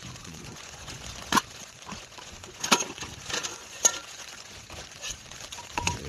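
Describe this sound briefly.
Handling of an Alpkit BruKit stove pot: a few sharp clicks and knocks of the metal pot and its clip-on lid, three of them louder, with soft rustling between.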